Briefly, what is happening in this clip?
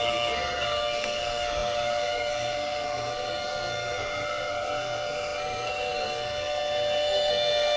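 Homemade 3D-printed miniature Thunderbolt-style tornado siren.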